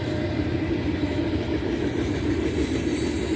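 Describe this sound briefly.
Freight cars of a long Union Pacific manifest train rolling past: a steady rumble and clatter of steel wheels over the rail joints, with a faint high wheel squeal coming and going.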